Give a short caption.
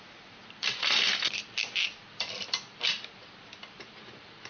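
Metal clanks and clicks of C-clamps and a bar clamp being set and tightened on a cast-iron casting resting on a steel welding table.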